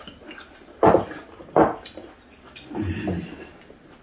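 Two sharp knocks of tableware about a second apart: a wooden bowl and chopsticks clacking against the dining table. A softer, muffled low sound follows about three seconds in.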